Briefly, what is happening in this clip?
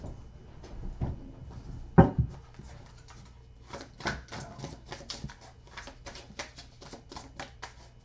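Tarot cards being handled and shuffled by hand.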